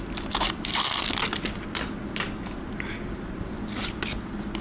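Foil booster-pack wrapper crinkling and tearing as it is opened and the cards are slid out: a few short crackles, loudest about a second in.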